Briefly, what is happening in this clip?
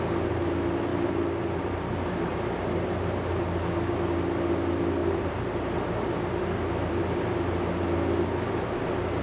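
BMW B58 turbocharged inline-six with a catless downpipe and stock exhaust, running at a constant speed on a chassis dyno: a steady drone that holds one pitch, with no rev rise.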